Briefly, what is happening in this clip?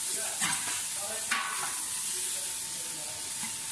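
Raw lamb shank pieces sizzling as they hit a hot, dry stainless steel pan and sear in their own fat.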